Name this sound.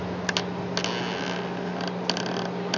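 background noise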